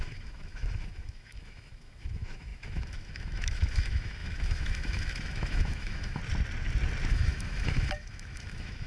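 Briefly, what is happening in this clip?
Mountain bike rolling fast down a gravel road: tyres crunching and hissing over loose gravel, with wind buffeting the microphone and scattered sharp clicks and knocks from the bike over bumps. It gets louder as speed builds.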